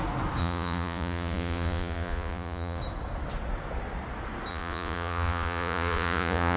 Ascolto il tuo cuore, città. I listen to your heart, city. Several chapters **SCROLL DOWN FOR ALL RECORDINGS** - “No shopping in the open (closed) market at the time of covid19” Soundwalk
“No shopping in the open (closed) market at the time of covid19” Soundwalk
Chapter XX of Ascolto il tuo cuore, città
Tuesday March 24 2020. No shopping in the open air square market at Piazza Madama Cristina, district of San Salvario, Turin: the market is closed. Two weeks after emergency disposition due to the epidemic of COVID19.
Start at 11:15 a.m., end at h. 11:41 p.m. duration of recording 25’57”''
The entire path is associated with a synchronized GPS track recorded in the (kml, gpx, kmz) files downloadable here:
Torino, Piemonte, Italia, 24 March 2020, ~11:00